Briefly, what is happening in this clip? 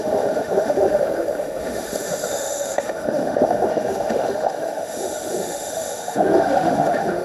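Scuba diver breathing through a regulator underwater.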